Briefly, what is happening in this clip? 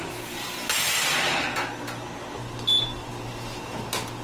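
Metal baking trays and stainless wire cooling racks clattering, knocking and scraping as they are handled, several sharp knocks and a few longer scrapes, over a steady low hum.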